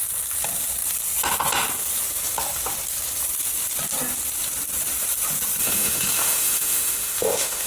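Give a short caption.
Sausage patties sizzling in a cast-iron skillet on a wood cook stove, with a metal spatula clicking and scraping against the pan as they are moved and turned.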